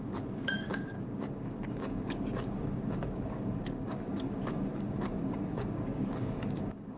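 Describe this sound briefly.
A man eating at close range: chewing mackerel simmered in miso, with frequent light clicks of wooden chopsticks against the dish, picked up by a clip-on microphone on his chest.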